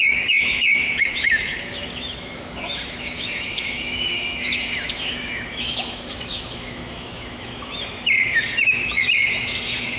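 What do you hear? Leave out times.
A small songbird singing.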